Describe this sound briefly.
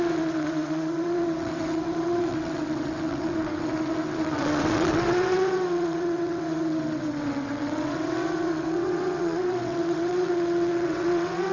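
ZMR250 racing quadcopter's four brushless motors and propellers, picked up by its onboard keychain camera.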